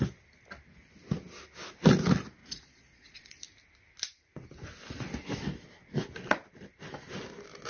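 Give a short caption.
A taped cardboard shipping box being handled and opened.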